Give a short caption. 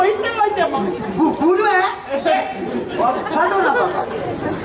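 Speech: several voices talking back and forth.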